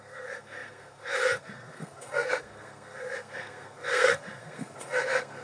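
A man breathing hard and fast through his mouth, in short audible gasps about once a second, over a faint steady low hum.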